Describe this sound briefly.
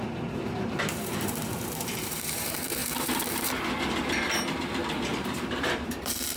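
Electric arc welding of a steel tractor wheel rim's centre disc to the rim.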